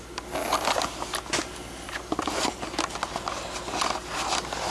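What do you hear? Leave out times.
Handling noise.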